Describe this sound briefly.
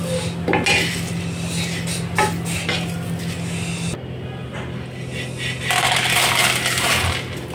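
A spatula stirring whole spices as they dry-roast in a pan, with irregular clinks and scrapes against the metal.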